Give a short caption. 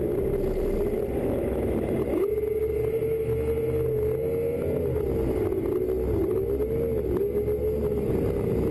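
Offshore race boat's engines running at racing speed, loud and close.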